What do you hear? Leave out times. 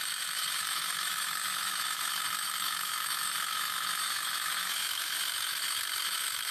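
Sunnytech two-cylinder hot-air Stirling engine running at a steady speed: a fast, even mechanical whirr and rattle from its pistons, cranks and flywheels, with a thin steady high whine.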